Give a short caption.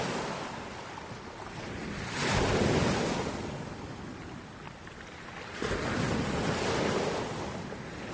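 Sea waves breaking on a shore.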